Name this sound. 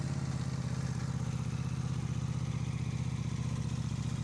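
motorcycle engine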